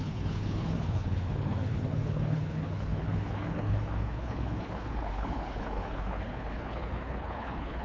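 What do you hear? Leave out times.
City street traffic.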